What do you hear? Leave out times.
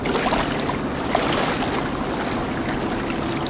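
Steady river ambience: a continuous wash of water and wind with the low, steady drone of a boat engine underneath.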